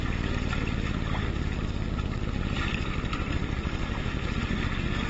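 Fishing boat's engine running steadily, a low rumble with a fast, even pulse.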